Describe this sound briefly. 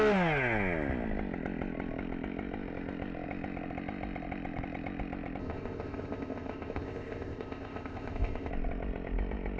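Husqvarna 572 XP two-stroke chainsaw running at full throttle while bucking a large hackberry trunk, its pitch dipping a few times as the chain bogs in the cut.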